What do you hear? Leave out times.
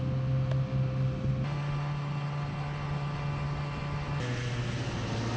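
Snowmobile engine running steadily, heard from the sled it tows across the snow, a low drone whose pitch shifts slightly a couple of times.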